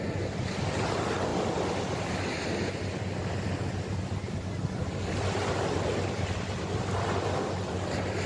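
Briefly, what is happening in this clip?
Small waves washing up on a sandy beach.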